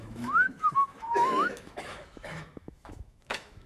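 A person whistling a short rising, warbling phrase of about a second. Rustling and a few knocks come from a flip chart stand being carried, with a sharp knock near the end.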